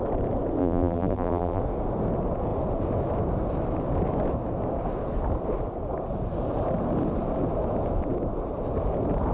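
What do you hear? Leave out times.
Steady rumble of a motorboat under way, with wind buffeting the microphone and water rushing past the hull.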